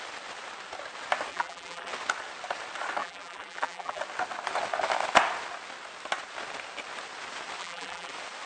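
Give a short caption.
Clear plastic bag crinkling and rustling as it is handled and a model airliner is slid out of it, with irregular sharp clicks and taps among the crackling.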